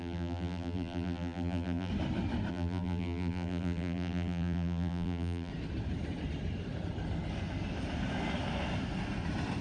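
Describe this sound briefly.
Double-stack intermodal train's loaded well cars rolling past: steel wheels on the rails give a steady rumble.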